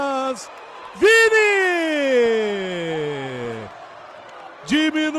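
A male football commentator's drawn-out goal cry, a held vowel sliding steadily down in pitch. A first long call trails off early, then a second falls from high to low over more than two seconds. Ordinary commentary picks up again about a second before the end.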